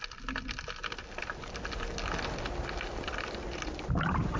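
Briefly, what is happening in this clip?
Underwater ambience with dense crackling clicks.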